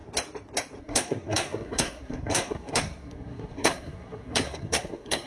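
Ratchet wrench clicking in short strokes, about two to three clicks a second, as screws on a washing machine's drive mechanism are loosened.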